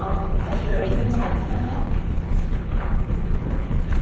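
A woman speaking into a handheld microphone over a steady low crackling rumble.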